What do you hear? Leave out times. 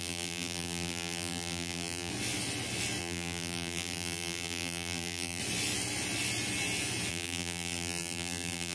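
Battery-powered pen-style facial hair trimmer switched on and held against the skin of the upper lip, giving a steady electric buzz.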